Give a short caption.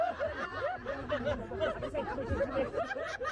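A group of people laughing and shouting together, many voices at once.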